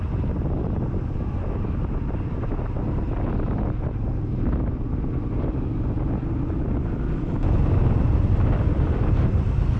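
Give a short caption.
Motorcycle engine running on the move.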